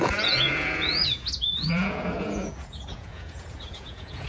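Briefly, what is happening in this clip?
Zwartbles sheep bleating.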